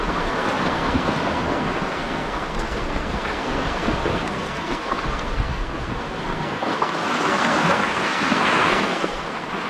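Sea surf washing against a rocky shore, a steady wash that swells louder about seven seconds in as a wave comes in. Wind buffets the microphone in a low rumble.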